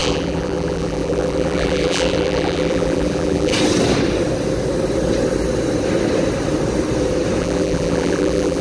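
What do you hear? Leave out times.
Mitsubishi CNC laser cutter cutting 1.6 mm sheet metal: a steady machine hum and noise, broken by short hissing bursts from the cutting head at irregular intervals, about fifteen of them, most in the first two-thirds.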